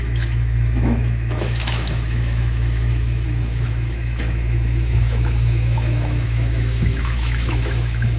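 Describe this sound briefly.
Pot of water with chopped spinach heating on a stove, the water bubbling with a continuous watery hiss over a steady low hum, and a few faint clicks.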